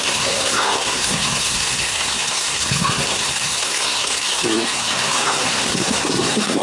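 River water rushing steadily over rocks. A louder, muffled sound comes in near the end.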